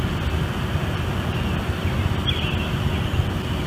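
Outdoor background noise: a low, steady rumble with a faint short chirp about two and a half seconds in.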